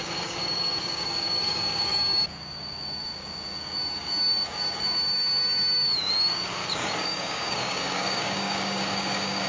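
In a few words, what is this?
vacuum leak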